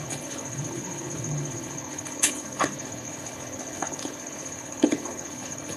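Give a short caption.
Scattered light clicks and knocks of soldering-iron parts and small tools being handled on a tiled tabletop.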